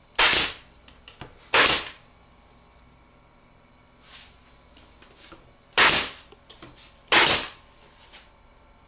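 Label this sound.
nail gun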